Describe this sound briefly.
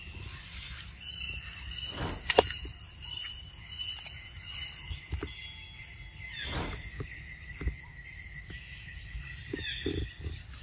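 Steady high-pitched chorus of insects in outdoor woodland ambience, with a low rumble underneath.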